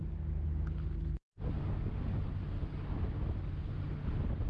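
Motorboat under way: a steady engine drone for the first second and a half, then, after a short cut, wind buffeting the microphone and water rushing past the hull over the engine.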